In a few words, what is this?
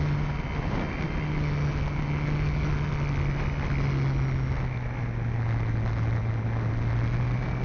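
RC plane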